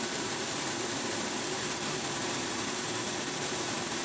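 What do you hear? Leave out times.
Optical colour sorter running steadily while it sorts gum arabic granules: a continuous machine hum with a constant hiss over it, unchanging throughout.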